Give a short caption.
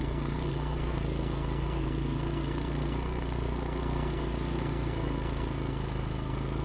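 ATV engine running under way.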